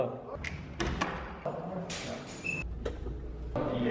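A door being handled, with sharp clicks and knocks: two close together about a second in and another near the end. People's voices are heard around them.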